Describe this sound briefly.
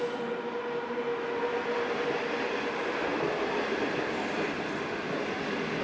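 A China Railways SS8 electric locomotive and its 25T passenger coaches running through the station without stopping.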